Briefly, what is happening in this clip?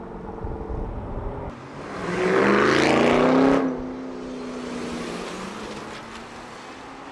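Muscle car engines revving and accelerating hard in several separate loud pulls, the engine note rising and falling, with quieter running between the pulls.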